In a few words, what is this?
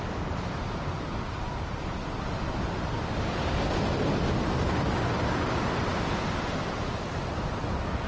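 ocean waves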